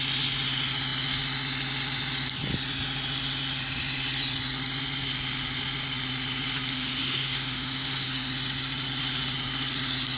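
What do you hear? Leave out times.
Ursus 914 tractor's diesel engine running steadily under load while it pulls a slurry tanker spreading slurry.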